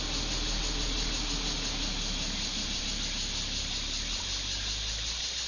126縣道, Touwu Township - stream and Cicadas
stream, Cicadas call, Birds sound, Binaural recordings, Sony PCM D100+ Soundman OKM II
Miaoli County, Touwu Township, 126縣道, 15 September 2017